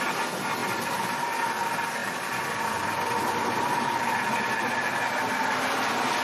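Marx tinplate toy electric train running on the layout: a steady whirring motor hum with a rattle of gears and wheels on the metal track, getting a little louder in the second half.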